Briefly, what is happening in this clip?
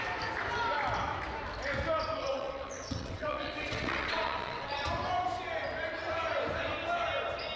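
Basketball bouncing on a hardwood gym floor as players dribble during live play, among overlapping shouts and chatter from players and spectators, echoing in the large hall.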